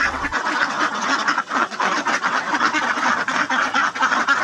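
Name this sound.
duck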